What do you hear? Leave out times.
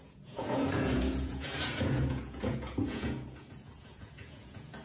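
Small brush scrubbing the soapy panels of a desktop PC case.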